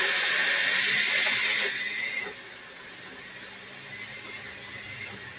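Countertop blender running on a thick smoothie, a loud steady whirring with a faint whine; about one and a half seconds in its sound drops sharply and it carries on running more quietly.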